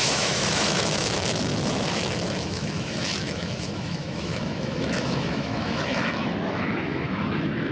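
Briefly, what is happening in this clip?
Jet engine noise of a USAF Thunderbirds F-16 fighter on a takeoff and climb-out.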